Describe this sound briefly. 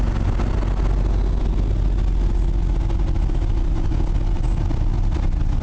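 Cummins 4BT four-cylinder turbo-diesel running under way, heard from inside the cab of a 1971 Dodge pickup, loud and distorted by the recording.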